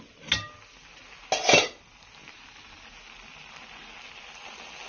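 A stainless steel pot lid clinks and rings as it is lifted, with a louder clatter about one and a half seconds in, then rice and spaghetti in the open pot sizzle steadily.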